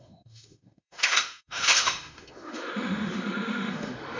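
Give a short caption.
Steel horseshoe and a farrier's hand tools clinking and knocking.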